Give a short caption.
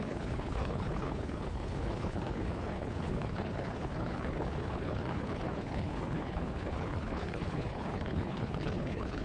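Camera drone in flight.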